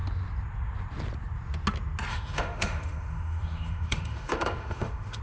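Sharp metallic clicks and knocks, about seven of them from about two seconds in, as a screwdriver works at the run capacitor's terminals and spade connectors inside an AC condenser's control panel. A steady low rumble sits underneath.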